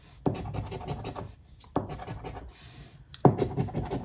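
A large metal coin scraping the latex coating off a scratch-off lottery ticket on a table, in three short bouts of rapid back-and-forth strokes starting about half a second, two seconds and three and a half seconds in.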